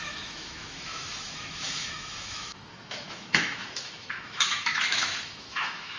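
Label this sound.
workshop handling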